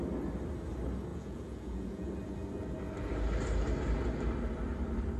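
Deep, low rumble from a projection show's loudspeaker soundtrack, swelling about three seconds in, with a brief hiss near the loudest point.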